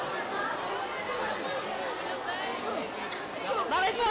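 Crowd chatter: many overlapping voices of students talking at once in a large hall, getting louder near the end.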